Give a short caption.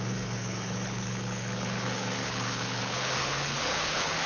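Twin-turbo Ford Windsor stroker V8 running loud on a chassis dyno.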